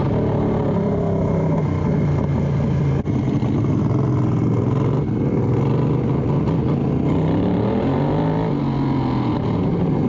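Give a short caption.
Onboard racing lawn mower engine at high revs.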